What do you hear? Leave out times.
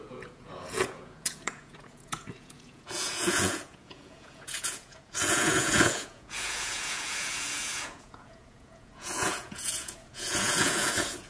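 Noodles and broth being slurped from a spoon and chopsticks.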